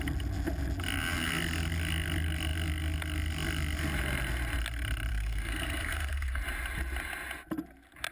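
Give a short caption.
Wind buffeting a fat bike's handlebar-mounted camera microphone, with the rolling noise of fat tyres on pavement, starting just after a brief silence.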